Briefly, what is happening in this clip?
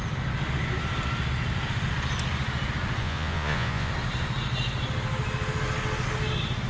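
Busy city road traffic at a junction: a steady low rumble of idling and passing engines, with a few faint short horn beeps now and then.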